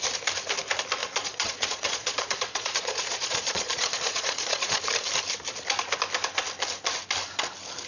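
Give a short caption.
Wire balloon whisk beating egg yolks and caster sugar in a stainless steel bowl.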